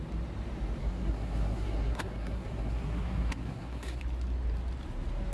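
Eggs tapped and cracked one after another on the rim of a metal egg-bread griddle mold, a handful of sharp clicks a second or more apart. Behind them runs a steady din of street traffic with a deep rumble.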